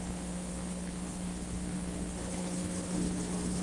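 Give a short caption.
Steady electrical mains hum, a stack of even tones, under a constant hiss.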